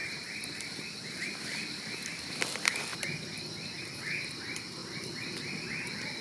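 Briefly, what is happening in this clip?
Night chorus of frogs and insects.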